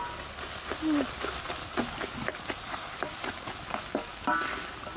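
Shrimp and scrambled duck egg sizzling in a hot wok while a spatula stirs them, its edge clicking and scraping against the metal pan about six times.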